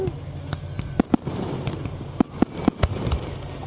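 Aerial firework shells being fired and bursting close by: a string of sharp, irregular bangs, about ten over four seconds, with a steady low rumble beneath.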